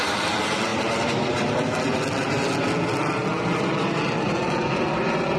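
Loud, steady jet noise from an F-16 fighter's turbofan engine as the jet flies overhead.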